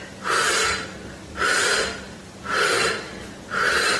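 A woman's forceful breaths out through the mouth, four short hissing exhalations about a second apart, each paced with a repetition of a Pilates leg exercise.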